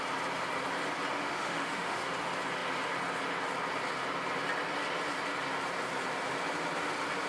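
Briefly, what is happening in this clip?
A Komatsu PC390-11 HRD demolition excavator's six-cylinder Komatsu SAA6D114E-6 diesel runs steadily under load while its hydraulics work the demolition processor. The machine noise stays loud and even throughout.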